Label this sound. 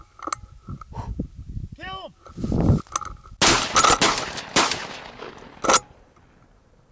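shotgun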